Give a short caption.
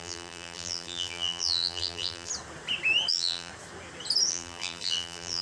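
Caged orange-headed thrush singing.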